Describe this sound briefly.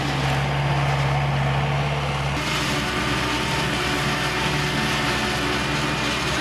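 Bobcat skid steer's diesel engine running steadily under load while its hydraulic motor turns a finish mower through a PTO shaft, cutting grass.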